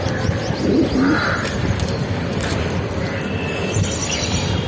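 Domestic pigeons cooing softly in a loft, with a single sharp click about four seconds in.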